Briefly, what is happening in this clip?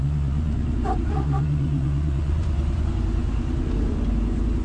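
Jeep Wrangler engine pulling at low revs as it crawls up a rock ledge, the note swelling and easing slightly with the throttle.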